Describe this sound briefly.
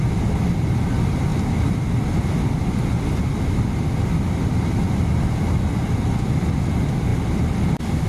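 Steady cabin noise of a jet airliner in cruise flight.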